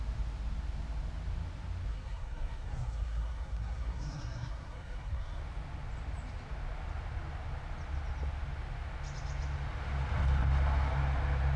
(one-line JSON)
{"title": "all the mornings of the ... - sept 1 2013 sunday", "date": "2013-09-01 09:01:00", "latitude": "46.56", "longitude": "15.65", "altitude": "285", "timezone": "Europe/Ljubljana"}